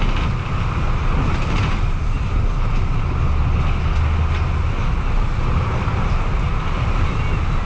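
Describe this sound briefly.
Bus engine running and tyre and road noise heard from inside the moving bus, a steady loud rumble whose low engine note shifts a few times as the bus changes speed.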